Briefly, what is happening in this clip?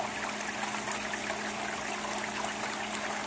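Steady rain on a wet asphalt-shingle roof and gutter: a dense, even patter with scattered louder drop taps.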